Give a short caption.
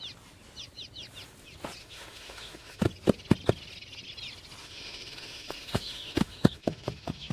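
Hands laying and patting down clumps of grass turf on sandy ground: a run of sharp taps and thuds with rustling, and birds chirping in the background.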